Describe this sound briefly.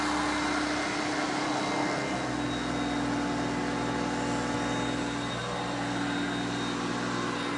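A 1981 Hoover Concept One Power Drive upright vacuum cleaner (model U3103) running steadily with a motor hum and a high whine. Its sound shifts a few times as it is worked over carpet.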